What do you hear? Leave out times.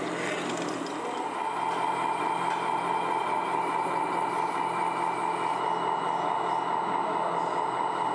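Electric motors and gearboxes of radio-controlled scale construction models whining steadily.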